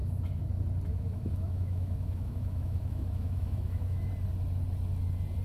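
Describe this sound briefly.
A lobster boat's engine running with a steady low drone as the boat motors past at close range.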